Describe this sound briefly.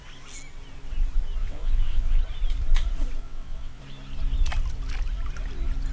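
Outdoor ambience at a lakeshore: a low rumble on the microphone with small birds chirping in the background and a few sharp clicks.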